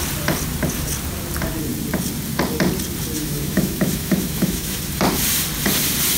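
Dry-erase marker writing on a whiteboard: faint, irregular strokes and taps of the tip on the board over quiet room tone.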